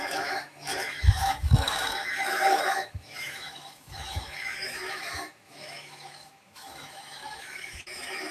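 Large skew chisel cutting a soft maple spindle spinning on a Robust wood lathe, with push-pull cuts. The shaving noise comes in repeated strokes with short breaks between them.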